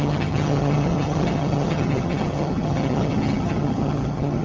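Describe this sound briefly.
MCW Metro-Scania single-deck bus under way, heard from inside the saloon: a steady engine drone with rattles from the body and fittings.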